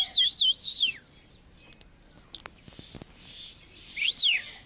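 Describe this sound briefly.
Indian ringneck parakeet calling.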